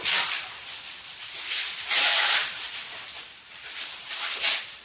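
Plastic packaging crinkling and rustling in short bursts as a parcel is unwrapped by hand, the longest and loudest burst about two seconds in.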